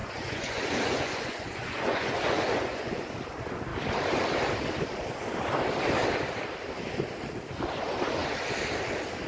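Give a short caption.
Small sea waves breaking and washing up a sandy beach.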